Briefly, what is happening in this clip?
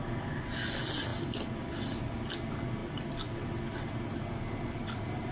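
A person slurping sotanghon glass noodles in soup off a spoon.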